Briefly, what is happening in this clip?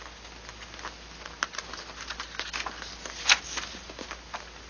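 Paper pages of a printed zine being turned and handled: irregular soft rustles and flicks of paper.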